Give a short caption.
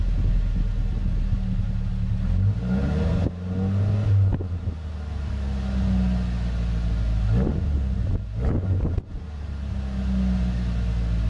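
Ford Ranger's 2.3-litre four-cylinder engine running through a new Dynomax cat-back exhaust with a low, deep tone.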